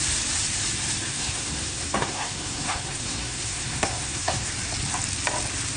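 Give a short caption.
Bee larvae stir-frying in oil in a nonstick pan, sizzling steadily, with a few sharp clicks of chopsticks knocking the pan as they stir.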